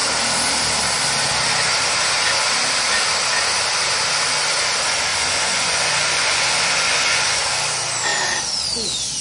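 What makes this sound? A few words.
power tool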